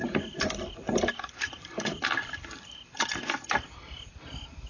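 Knife blade shaving and scraping a stick of fatwood, resin-rich pine, in short irregular strokes. Crickets chirp throughout, about two chirps a second.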